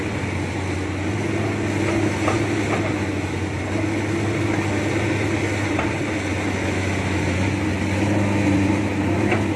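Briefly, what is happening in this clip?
Diesel engines of an excavator and dump trucks running steadily, with a few scattered knocks.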